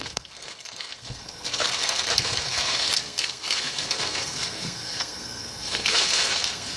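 Plastic candy bag and wrappers crinkling and rustling as they are handled, in two bursts of crackly rustling.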